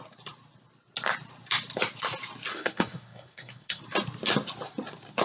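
Paper cover of a diamond painting canvas crackling and crinkling as it is handled and pressed by hand: a few faint crackles, then a quick irregular run of sharp crackles from about a second in.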